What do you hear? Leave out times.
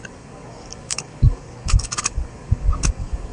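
Small screws being handled and driven with a screwdriver into a landline phone's plastic housing: irregular small clicks, metallic rattles and low knocks.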